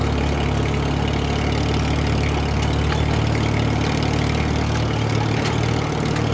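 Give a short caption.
Diesel tractor engine sound running steadily.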